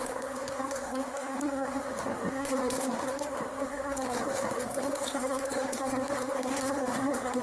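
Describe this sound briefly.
Many honeybees buzzing around open hives, a steady dense hum of wingbeats close to the microphone, with scattered light clicks throughout.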